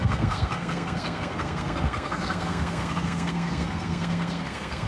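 German Shepherd dogs panting, over a steady low hum that drops out briefly now and then.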